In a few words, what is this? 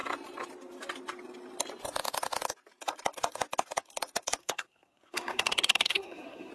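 hand tools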